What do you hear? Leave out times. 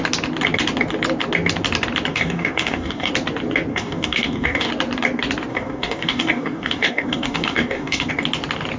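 Steady, fast typing on a Tofu60 60% mechanical keyboard, o-ring mounted, with lubed and filmed Gateron CJ linear switches.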